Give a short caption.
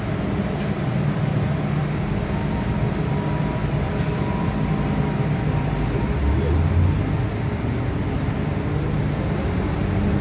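MTR M-Train stopped at a platform.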